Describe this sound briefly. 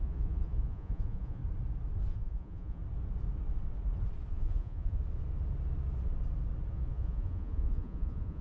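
Steady low engine and road rumble heard inside the cab of a 31-foot motorhome driving along a city street.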